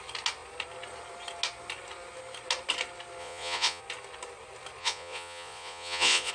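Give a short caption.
Battery-powered children's plastic track toy running.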